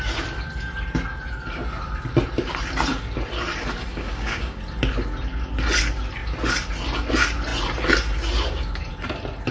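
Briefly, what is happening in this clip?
Fork stirring wet instant mashed potato in a plastic bowl: irregular scrapes, taps against the bowl and wet squelches.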